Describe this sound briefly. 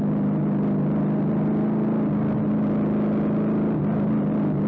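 Pro Stock late-model race car's V8 engine heard from inside the cockpit, droning at a steady low pitch under caution.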